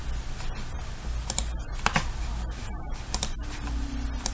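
Computer mouse clicking, several separate clicks at irregular intervals, over a faint steady low hum.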